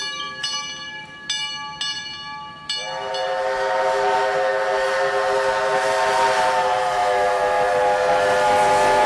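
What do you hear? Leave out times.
Small steam locomotive's whistle blowing three long blasts with short gaps between them, the third the longest.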